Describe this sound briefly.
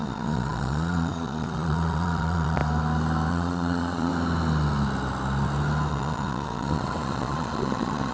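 Kubota M6240SUH tractor's diesel engine running under load as it works a flooded paddy.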